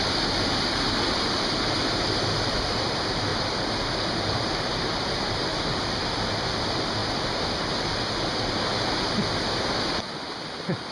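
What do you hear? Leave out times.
Stream water rushing and splashing steadily over boulders in small cascades.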